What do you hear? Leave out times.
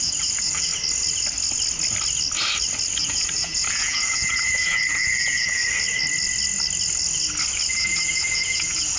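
Night insects chirping in a steady, fast-pulsing high trill.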